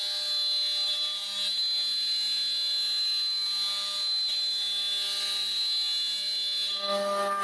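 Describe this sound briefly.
CNC mill slotting aluminium with a half-inch high-helix carbide endmill spinning at 12,000 rpm under flood coolant.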